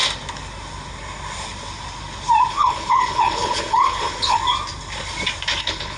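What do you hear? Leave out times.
Elevator cab in motion with its doors shut.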